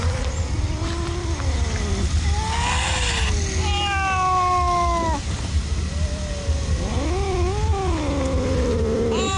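An angry cat yowling: long, drawn-out calls that waver up and down in pitch, one after another, with a higher, sharper call about three and a half seconds in. A short hissing sound comes about two and a half seconds in.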